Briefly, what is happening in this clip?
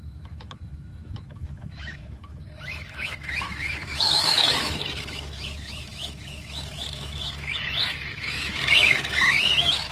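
Brushless electric motor of a DHK Crosse RC truck whining in bursts, its pitch rising and falling with the throttle, over the scrabble of tyres digging into loose dirt and gravel.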